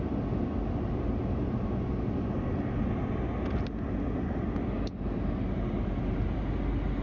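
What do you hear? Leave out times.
Steady road and engine noise from a car driving slowly, heard inside the cabin.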